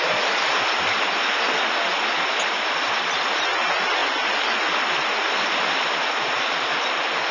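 Shallow creek water rushing over rocks in a riffle: a steady, even rush of moving water.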